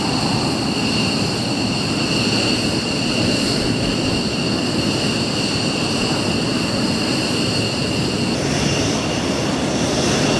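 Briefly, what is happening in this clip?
Jet aircraft engines idling on the ground: a steady, high-pitched whine over a rushing noise.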